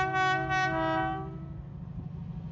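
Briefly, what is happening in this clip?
Colas Rail Class 70 diesel locomotive, its GE PowerHaul V16 engine running under power and growing louder as the train approaches.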